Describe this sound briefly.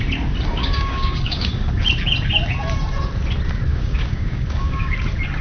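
Birds chirping and calling in short, scattered chirps, over a steady low rumble.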